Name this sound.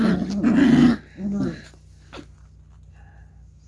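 puppy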